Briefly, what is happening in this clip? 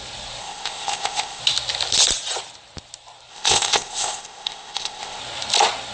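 Thick slime being pressed and squeezed by hands, giving off several separate bursts of sharp crackling pops and clicks.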